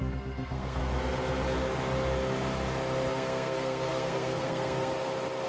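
Motorcycle engines running at a steady rolling speed, with wind rush, heard from a bike riding alongside. The deepest rumble drops away about halfway through.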